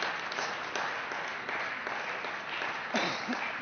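Applause and clapping in a large sports hall, with a sharp knock a little after three seconds.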